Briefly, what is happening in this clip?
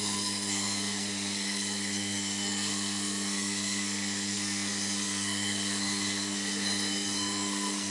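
Small narrow-bladed power saw running steadily with a constant motor hum as its blade cuts through a strip of wood.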